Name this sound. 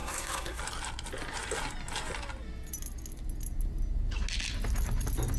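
dog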